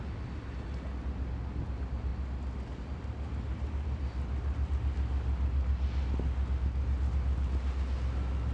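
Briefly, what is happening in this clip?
Wind buffeting the microphone.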